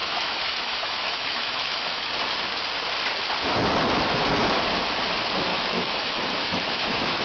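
Heavy rain falling steadily. About three and a half seconds in, a loud clap of thunder breaks in and rumbles away over the next few seconds.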